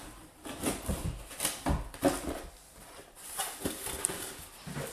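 Shrink-wrapped cardboard boxes of trading cards being pulled out of a cardboard shipping case and set down on a table: several irregular dull knocks, with cardboard sliding and scraping between them.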